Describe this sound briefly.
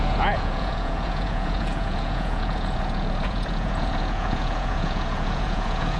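Fire engine running steadily with a constant low hum. Later come voices and a few sharp metal strikes: a flat-head axe driving a forcible-entry tool into a door.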